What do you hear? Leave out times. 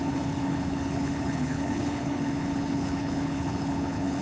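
Massey Ferguson 6465 tractor's four-cylinder diesel engine running steadily under load while pulling a reversible plough through the soil.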